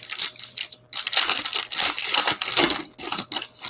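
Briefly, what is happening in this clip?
Foil trading-card pack wrappers being torn open and crinkled by hand, in two stretches of crackling and ripping.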